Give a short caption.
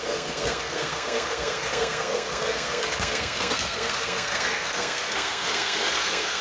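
O-scale three-rail model steam locomotive pulling passenger cars around the track, with a steady hum and a rhythmic steam hiss.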